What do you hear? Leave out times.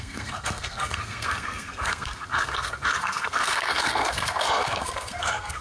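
A German Shepherd panting as it runs about with a plastic toy in its mouth, amid scattered sharp knocks and clatters.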